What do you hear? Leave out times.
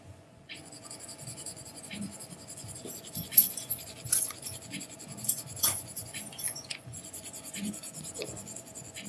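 Red colored pencil scratching back and forth on paper, laying the base red over a brown-shaded patch, in stretches with short pauses.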